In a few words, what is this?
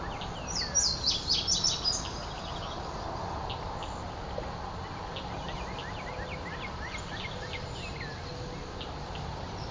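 songbird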